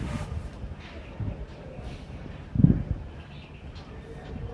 Selhurst Park - Crystal Palace FC - Crystal Palace Vs Man City crowd
Recorded at an English Premier League match between Crystal Palace and Man City. with 26,000 fans at Selhurst Park, the recording starts with a minutes silence in remembrance of local community members killed in a tram crash the week before. The recording then captures the atmosphere within Selhurst Park at various stages of the game. The ground is known in the EPL as being one of the most atmospheric, despite the limited capacity of only around 26,000. For the record Palace lost 2-1 with both Man City goals scored by Yaya Toure, in his first game back after being dropped by Pep Guardiola for comments from his agent several months beforehand.
London, UK